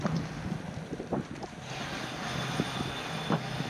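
Squall wind buffeting a sailboat and its microphone, with choppy waves slapping the hull in irregular knocks over a steady low hum. The wind noise grows fuller about halfway through.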